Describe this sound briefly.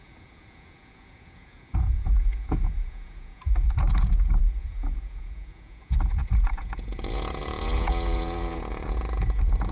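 A go-kart being pushed by hand over pavement, its rolling and jolts coming through the kart-mounted camera as a heavy low rumble with several knocks and thumps.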